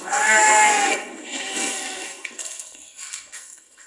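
Sheep bleating: one loud, long bleat lasting about a second near the start, then fainter bleats. These are hungry ewes calling for their feed. A feed sack rustles under the bleating.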